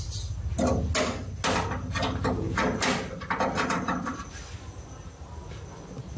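A handful of sharp clicks and knocks as hands work at the back of a metal desktop computer case among its plugged-in cables, dying down to quiet handling after about four and a half seconds.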